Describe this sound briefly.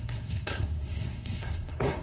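Kitchen handling sounds: scattered clicks and knocks of utensils and dishes being worked.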